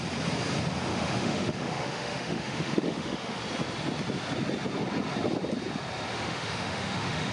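Jet noise from a Handley Page Victor K2's four Rolls-Royce Conway engines at high power as the bomber-tanker accelerates away down the runway: a steady rushing roar with a faint falling whine.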